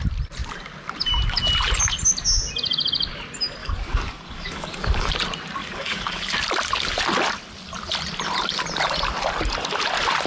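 A hooked brown trout splashing in shallow creek water in irregular bursts as it is played in to the bank. A bird chirps briefly one to two seconds in.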